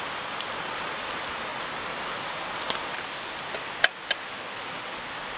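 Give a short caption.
A river flowing with a steady rushing sound.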